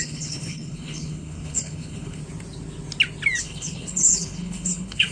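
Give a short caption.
Caged prenjak coki tailorbird calling: sharp, high notes that drop quickly in pitch, in quick runs again and again.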